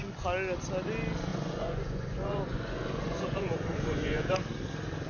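A person talking in short phrases over a steady low engine rumble.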